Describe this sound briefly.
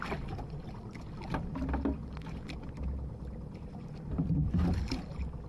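Water lapping against a small outrigger fishing boat over a steady low rumble.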